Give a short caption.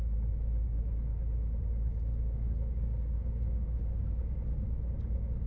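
Scania S500 heavy truck driving on the open road.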